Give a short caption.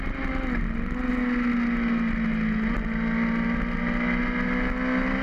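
Race motorcycle engine at track speed, heard from a camera mounted on the bike, with wind rushing over the microphone.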